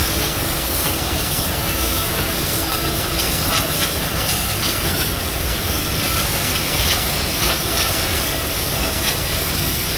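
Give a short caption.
Concrete pump running with a steady rumble and hiss while wet concrete is placed through its hose.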